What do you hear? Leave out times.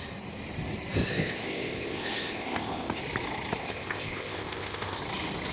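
Ikarbus IK-112 city bus pulling in and standing at the stop with its engine running.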